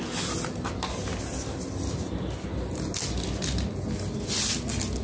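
Packaging rustling and crinkling as a small wrapped accessory is opened by hand, with a few short sharp crackles spread through.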